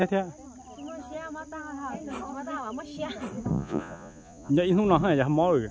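A steady, high-pitched chorus of insects chirring without a break, heard under people's voices.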